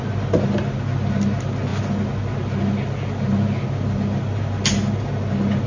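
Steady low mechanical hum that pulses evenly about one and a half times a second, with a sharp click about four and a half seconds in.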